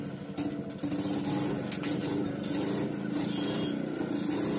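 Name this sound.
motorcycle engine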